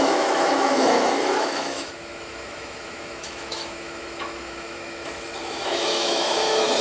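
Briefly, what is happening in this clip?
Parting tool cutting grooves into a spinning wooden blank on a Laguna wood lathe, making the first parting cuts between the rings.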